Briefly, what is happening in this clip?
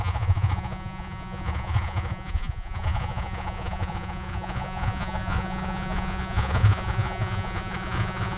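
HMT 3522 tractor's diesel engine running under load, pulling a fully loaded trolley through soft ploughed ground.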